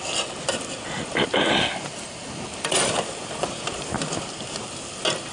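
Chips deep-frying in a pot of hot oil, a steady sizzle, with a metal slotted spoon clicking and scraping against the pot as the fries are scooped out.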